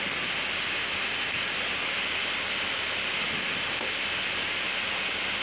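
Steady rushing noise inside a Boeing 777 flight deck while the aircraft taxis on its running engines, with a single sharp click about four seconds in.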